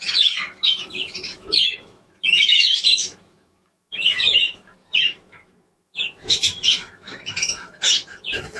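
A flock of budgerigars in a wire cage squawking and chattering in short, high-pitched bursts, with two brief lulls about halfway through.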